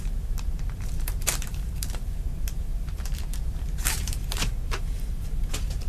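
Foil trading-card pack wrappers and card packaging being handled: scattered crinkles and light clicks, with louder crackles about a second in and again around three and a half to four and a half seconds in, over a low steady hum.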